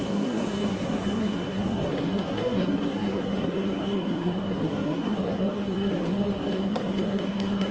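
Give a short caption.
E7 series Shinkansen trainset standing at the platform and running, a steady hum with a low tone and a high thin whine.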